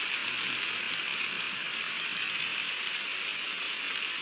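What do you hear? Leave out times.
A steady faint hiss.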